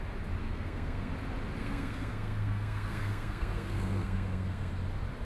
Zhongshan District, Taipei City - Entrance to the market
Entrance to the market, Traffic Sound, Being compiled and ready to break businessman, Binaural recordings, Zoom H4n+ Soundman OKM II